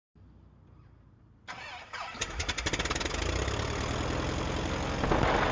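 Aerobatic biplane's propeller engine starting: it turns over with a quick run of firing strokes, catches, and settles into a steady run that gets louder near the end.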